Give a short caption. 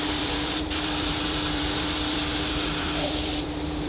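Compressed-air paint spray gun hissing as its trigger is held, with two short breaks.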